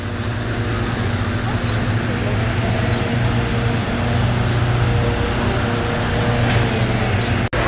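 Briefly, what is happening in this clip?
Steady low rumble of a minibus engine and road noise, heard from inside the van.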